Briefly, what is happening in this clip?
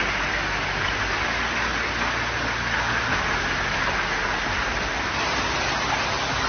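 Heavy hailstorm: a dense, steady hiss of hailstones pelting down on the ground, roof and balcony.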